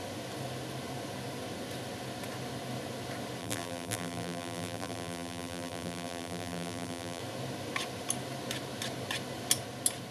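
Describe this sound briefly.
Steady fan-like hum and hiss in a kitchen.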